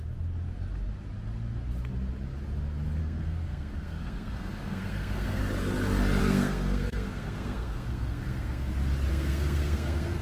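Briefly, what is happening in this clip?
City road traffic: motor vehicle engines running.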